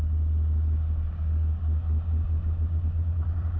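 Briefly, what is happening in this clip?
Diesel engine of a Hino coal-haul dump truck pulling away.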